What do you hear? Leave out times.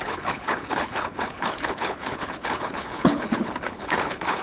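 A group of performers making a dense crackling of small snaps and cracks by hand.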